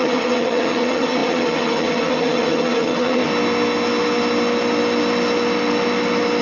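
Metal lathe running steadily while a radius insert cuts a thread-relief undercut in a stainless steel shoulder bolt. There is an even hum with one held mid-pitched tone and no changes.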